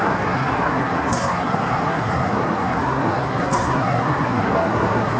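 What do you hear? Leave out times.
Eastern chipmunk giving its repeated alarm call.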